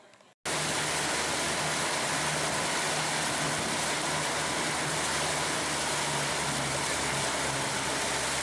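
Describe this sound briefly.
Yamaha 90 outboard motor driving a boat at speed: a steady engine hum under a loud, even rush of wind and water.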